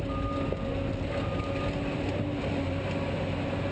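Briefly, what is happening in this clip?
Caterpillar 345D excavator's diesel engine and hydraulics running steadily as it digs and lifts loads of soil. A backup alarm beeps in spells that stop and start.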